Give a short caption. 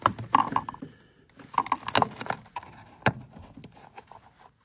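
Irregular clicks, taps and scrapes of a plastic measuring cup being handled and set down on the sheet-metal floor of a furnace cabinet.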